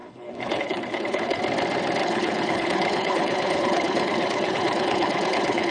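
Toyota FSG325 sewing machine with a walking foot fitted, stitching at a steady speed: a fast, even needle clatter that starts about half a second in and stops near the end.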